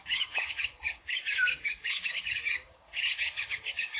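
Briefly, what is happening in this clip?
Young yellow-vented bulbuls calling in repeated bursts of rapid, high chirps.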